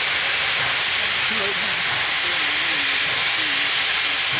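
Steady, loud hiss of steam from Nickel Plate Road No. 765, a 2-8-4 Berkshire steam locomotive, working hard.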